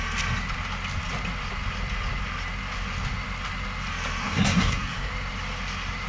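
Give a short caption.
John Deere 3650 tractor's diesel engine running steadily, driving the hydraulics of a timber-trailer crane as it lifts and swings logs. A higher tone comes and goes, and there are a few sharp knocks of logs striking wood.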